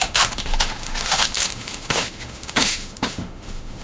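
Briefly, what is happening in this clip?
Foil trading-card pack wrappers crinkling and tearing as they are handled and opened, in irregular crackles and rustles.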